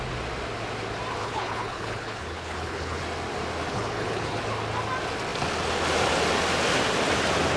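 Small waves breaking and washing in over a shallow rocky reef shelf, the water hissing across the rocks, with a surge that swells louder about five and a half seconds in. A low wind rumble sits on the microphone beneath it.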